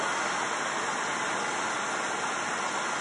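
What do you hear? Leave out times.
A 1996 Ford F-150's engine running at a fast idle, heard from over the open engine bay as a steady, even rush with no clear pitch. It has not yet settled down to a normal idle after a hard start.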